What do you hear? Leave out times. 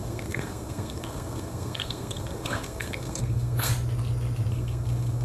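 Pomeranian eating moist food from a bowl.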